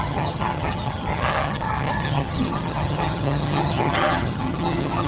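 Chickens clucking, with short high falling chirps repeating about twice a second.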